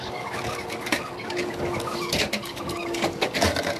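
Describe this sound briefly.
Crane-hung concrete bucket discharging into a wall form: scattered metal knocks and faint squeaks.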